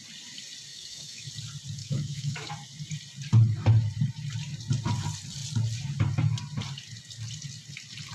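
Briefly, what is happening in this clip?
Kitchen tap running, the water stream splashing onto a metal silver tray held in a stainless steel sink while hands rub and rinse it. Scattered light clicks.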